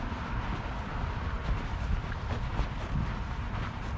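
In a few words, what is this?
footsteps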